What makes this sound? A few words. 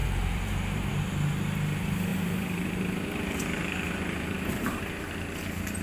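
motor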